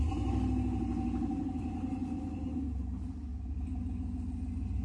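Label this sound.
truck engine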